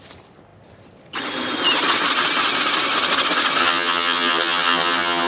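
Cordless drill driving an ice auger through lake ice. It starts up about one and a half seconds in and runs steadily, a high motor whine over the grinding of the bit.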